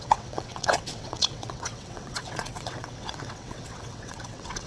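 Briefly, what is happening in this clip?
Dog lapping up a runny blended banana and Korean melon purée from a wooden bowl: a steady stream of wet licking and slurping clicks.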